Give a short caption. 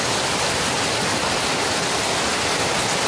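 Heavy monsoon rain falling on floodwater, a steady hiss.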